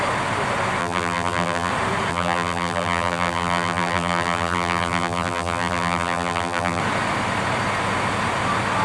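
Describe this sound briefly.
Diesel railcars idling at a station.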